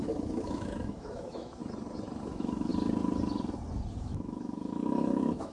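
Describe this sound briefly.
Tiger growling.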